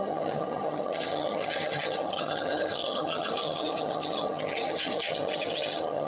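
Manual toothbrush scrubbing teeth in quick back-and-forth strokes, a scratchy brushing that comes in short bouts.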